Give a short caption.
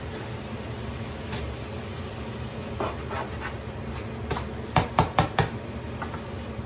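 Rice vermicelli being stir-fried in a wok.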